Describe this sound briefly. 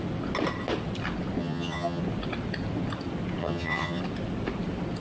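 A metal spoon clinks against the bowl, with a short ring each time.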